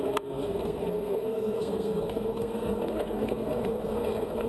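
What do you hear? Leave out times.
A mountain bike rolling over paving stones and asphalt, picked up by a camera riding along on it: steady, loud tyre and rolling noise with rattling from the bike.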